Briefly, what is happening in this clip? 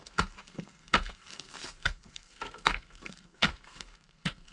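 A pick and a shovel biting into dry, stony earth.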